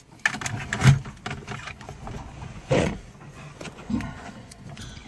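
Bosch car radio head unit being pulled out of a Fiat Linea's dashboard slot with removal keys: a few separate knocks and scrapes of its metal case and the keys against the dash mounting.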